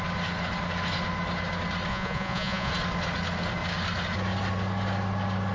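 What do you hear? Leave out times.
Farm tractor engine running steadily under load while pulling a New Holland Rolabar wheel rake through hay, with a light rattling over the engine.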